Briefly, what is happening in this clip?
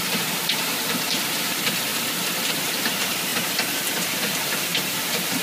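Heavy rain heard through closed window glass: a faint steady hiss with irregular sharp ticks of drops striking the pane.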